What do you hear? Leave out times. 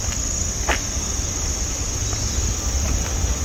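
Steady high-pitched chorus of crickets chirring.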